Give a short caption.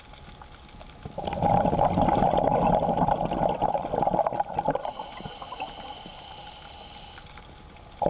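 Scuba diver breathing through a regulator, heard through the underwater camera housing: four long bursts of bubbling exhalation, with quieter hissing inhalations between them that carry a faint high whistle.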